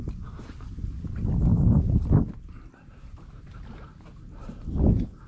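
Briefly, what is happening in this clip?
Wind and water noise on the open deck of a small fishing skiff.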